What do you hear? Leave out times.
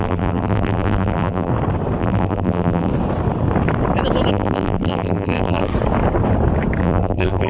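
A car driving through a narrow rock tunnel: steady engine and tyre noise throughout.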